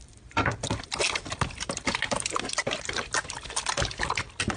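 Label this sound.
slime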